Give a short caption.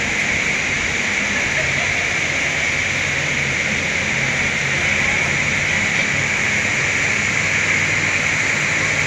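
Steady outdoor background rush.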